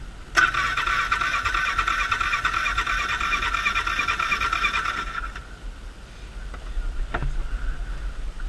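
Electric starter of a 2013 Polaris Sportsman 500 cranking for about five seconds, a steady whir with a fast ticking, then cutting off abruptly without the engine catching; the ATV had just been dunked in a lake. A single sharp click follows a couple of seconds later.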